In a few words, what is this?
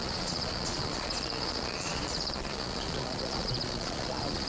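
insects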